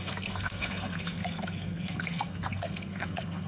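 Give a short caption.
Small irregular splashes and drips of water as a puppy paws at the surface of a lily-pad water tub, over a steady low hum.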